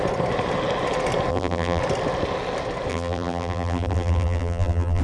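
Street traffic noise that starts abruptly as a video begins, with a double-decker bus's engine rumbling louder from about three and a half seconds in as the bus approaches.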